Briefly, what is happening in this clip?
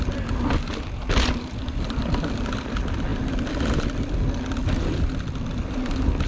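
Mountain bike rolling fast down a dirt singletrack: a steady hum from the knobby tyres on the dirt, with the chain and frame rattling over roots and bumps, and wind rumbling on the helmet-camera microphone.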